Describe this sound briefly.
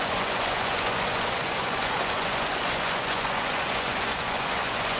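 Turbulent creek water churning and rushing steadily, a continuous even splashing rush with no breaks.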